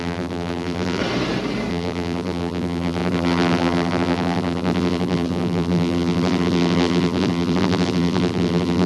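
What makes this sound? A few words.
car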